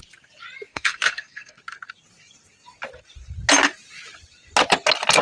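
Metal hand tools clinking and tapping on a Peugeot 2.0 petrol engine's aluminium cylinder head: scattered sharp clinks, the loudest about three and a half seconds in, then a quick run of several near the end.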